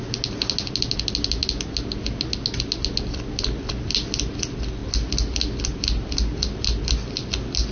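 MMD NP linear mechanical keyboard switches clicking as they are pressed: a fast run of rapid presses for the first two seconds or so, then steadier presses about two to three a second. The switches sound crisp and clean.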